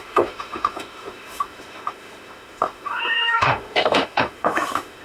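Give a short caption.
A metal spoon clicking and scraping in a pan while garlic and lemon juice are stirred together.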